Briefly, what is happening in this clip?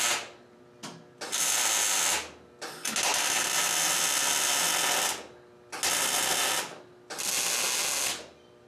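Electric arc welder laying a series of short stitch welds on steel brackets.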